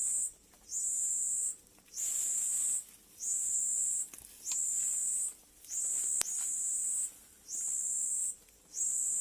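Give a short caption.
An insect calling.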